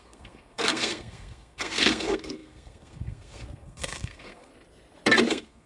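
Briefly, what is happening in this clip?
A series of about a dozen short, irregular scraping and knocking strokes.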